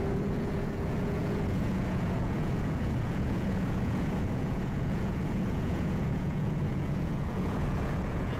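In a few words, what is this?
car engine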